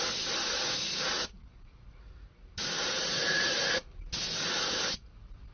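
Airbrush spraying paint: three hisses of compressed air, a longer one of about a second and a half, then two shorter ones, each cutting off sharply.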